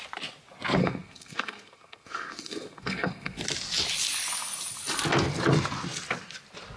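Knocks and thunks of things being handled, a door or lid among them, with a soft rustling hiss about three and a half seconds in and the loudest pair of thunks just after.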